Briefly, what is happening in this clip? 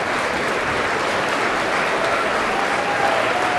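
Concert audience applauding steadily for the whole stretch, the clapping dense and unbroken.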